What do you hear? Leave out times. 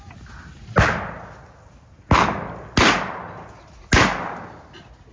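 Four gunshots from hunters' guns.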